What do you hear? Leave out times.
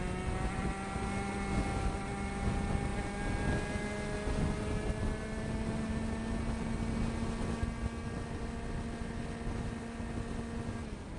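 A 60 Mini kart's 60cc two-stroke engine, heard onboard at racing speed.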